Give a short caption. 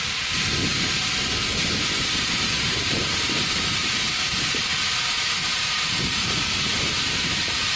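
Steady loud hiss of compressed air rushing into a 20.8R38 Firestone tractor inner tube being inflated.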